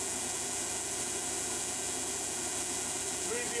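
Steady machine running noise from a three-phase alternator rig powering a wireless Tesla coil: an even, constant hiss with a fast flutter low down.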